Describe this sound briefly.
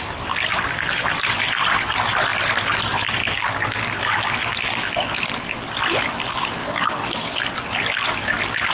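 Water trickling: a dense, unbroken run of small splashes and drips.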